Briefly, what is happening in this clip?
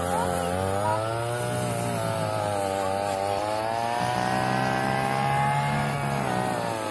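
Petrol brush cutter engine running.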